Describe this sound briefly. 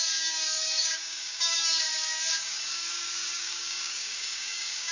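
Dremel rotary tool with a 3 mm drill bit running at speed and drilling into the slot of a wooden lure body.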